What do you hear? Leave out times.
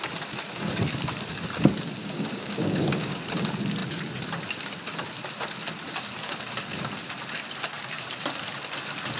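Hail and rain pelting parked cars and the street: a dense hiss packed with tiny clicks that grows steadily louder.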